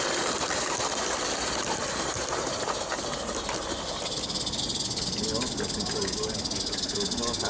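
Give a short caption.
A small live-steam garden-railway locomotive and its train passing and drawing away.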